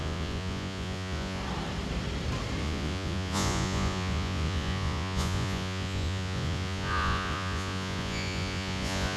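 Badminton racket strings striking a shuttlecock during a doubles rally: two sharp cracks about two seconds apart in the middle, and a fainter one near the end, over a steady low rumble in a large indoor hall with voices in the background.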